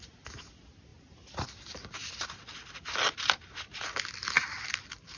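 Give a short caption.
A sticker being peeled off its backing sheet with tweezers, with the sheet crinkling in the hands.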